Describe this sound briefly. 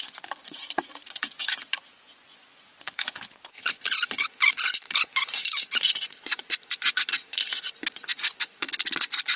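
Quick, irregular clicks, clinks and taps of ceramic subway tiles and plastic tile spacers being set on the shower wall.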